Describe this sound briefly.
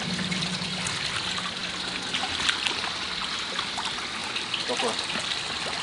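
Water running and splashing steadily in a shallow pond, with brief splashes as a dip net is swept through the water.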